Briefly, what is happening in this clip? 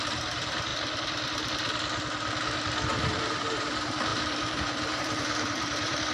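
An engine running steadily, with a constant hum and no change in speed.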